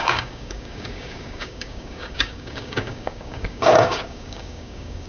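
Stiff clear plastic clamshell package being handled and opened: scattered light clicks and short crackles, with one louder crackle of the plastic about three and a half seconds in.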